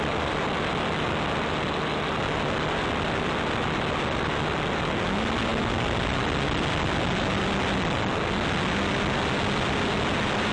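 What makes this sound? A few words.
model airplane engine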